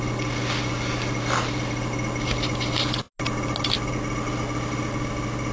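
A steady low electrical hum over room tone. A few light clicks come a little past halfway, and the sound cuts out completely for a split second about three seconds in.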